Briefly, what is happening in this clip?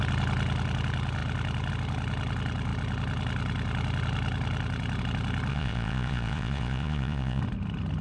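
Lamborghini Urus twin-turbo V8 idling through a loud Capristo aftermarket exhaust, a steady rumble.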